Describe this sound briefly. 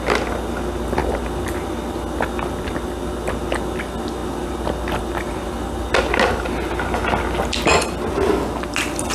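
Eating sounds: a metal spoon clinking and scraping against a stainless steel pan and a plate, with intermittent chewing. Scattered sharp clicks and knocks.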